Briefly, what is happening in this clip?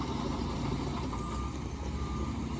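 Wheel loader's diesel engine running steadily under load as it works rock fill at the water's edge.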